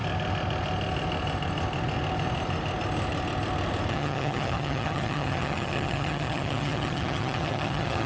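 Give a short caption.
Soviet M62 diesel locomotive's two-stroke V12 diesel engine running with a steady, deep beat, growing gradually louder.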